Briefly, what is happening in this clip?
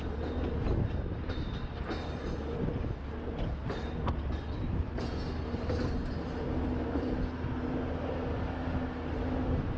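The old wheel loader's Cummins diesel engine runs steadily as the machine creeps forward straining fence wire, with frequent clanks and rattles from the machine over the engine note.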